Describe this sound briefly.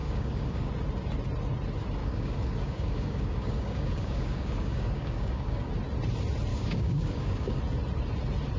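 Car driving: a steady low rumble of road and engine noise.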